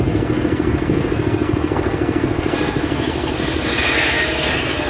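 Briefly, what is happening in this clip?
Engine-driven circular sawmill running steadily while its spinning blade cuts through a log, the cutting noise coming in three stretches.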